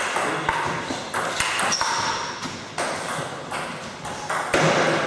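Table tennis rally: the ball clicking sharply off rubber bats and the table in an irregular run of hits, with brief high squeaks.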